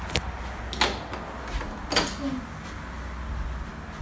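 Three separate sharp clicks or knocks, roughly a second apart, the middle and last the loudest, over faint room tone.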